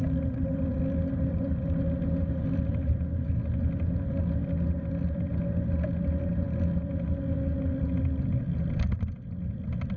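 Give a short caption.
Riding noise from a moving bicycle: a loud, steady humming drone.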